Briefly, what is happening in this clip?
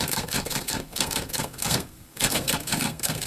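Typewriter keys clacking in a quick run of keystrokes.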